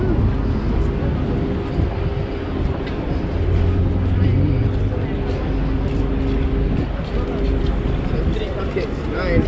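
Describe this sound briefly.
Busy street ambience: a steady rumble of road traffic with a vehicle engine running nearby, and passers-by talking in the background.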